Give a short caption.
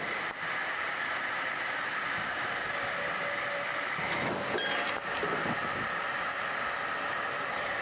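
Haven Model 922 tube end finisher running: a steady whine and hiss from the cutting heads removing metal from the tube ends.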